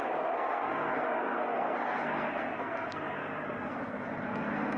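Four piston-engined warbird fighters flying in formation, their propeller engines running together in a steady drone, with a deeper engine note building near the end.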